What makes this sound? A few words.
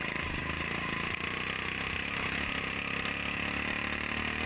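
lawn tractor engine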